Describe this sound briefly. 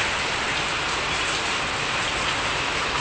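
Steady rain falling, with a few sharp drop ticks close by scattered through it.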